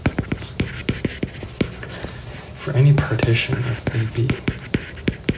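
Hard stylus tip tapping and clicking on a tablet's glass screen while handwriting, a quick irregular run of sharp clicks. About two and a half seconds in, a low murmured voice hums for about a second.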